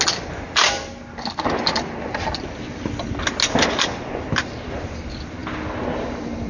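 Shotgun being handled and reloaded between clay targets: a scattered series of short, sharp metallic clicks and clacks as shells are handled and the action is worked. The loudest is a single sharp crack about half a second in.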